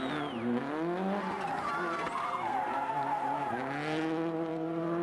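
Subaru Impreza WRC rally car's turbocharged flat-four engine at full throttle. Its pitch dips and climbs several times through gear changes, drops sharply a little over a second before the end, then climbs slowly.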